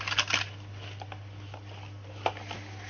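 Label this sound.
toy cars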